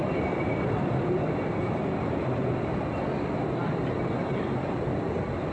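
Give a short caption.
Postojna Cave tourist train running through the cave.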